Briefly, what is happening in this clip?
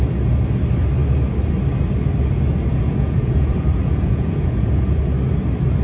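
Steady cabin noise inside an Embraer 195 airliner on its descent: an even low rumble of airflow and its GE CF34-10E turbofan engines, heard from a window seat beside the wing.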